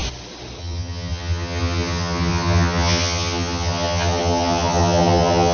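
Compressed air hissing from a paint spray gun as its trigger is pulled to test the spray while the air pressure is set. One burst stops just after the start, and a second, longer one begins about three seconds in.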